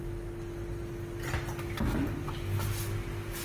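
A plastic water jug is set down on a stone counter, a light knock and then a sharp one about two seconds in, followed by soft stirring of wet flour in a bowl, over a steady low hum.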